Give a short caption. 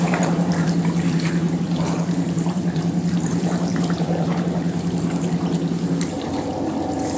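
Water splashing and trickling against shoreline rocks.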